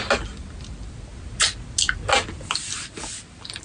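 Eating a yogurt and berry parfait: a metal spoon scraping and tapping in a plastic cup, with chewing and mouth sounds. It comes as a few short sharp sounds, the sharpest about two and a half seconds in, and stays faint.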